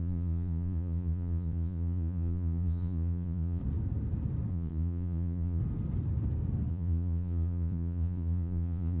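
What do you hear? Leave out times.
Boeing 737 MAX 8's CFM LEAP-1B engines at takeoff thrust, with the rumble of the takeoff roll and climb-out heard from inside the cabin. The loud, steady low rumble carries through.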